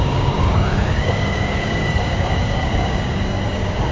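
Electric Airport Rail Link commuter train pulling out of the station. Its traction motors whine, and the whine rises in pitch about a second in as the train gathers speed, then holds steady over the low rumble of the running train.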